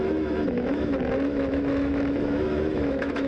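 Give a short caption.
Kart cross's Kawasaki ER-6 parallel-twin engine heard from onboard, held high under race load, its pitch dipping and climbing back several times as the driver lifts off and accelerates again.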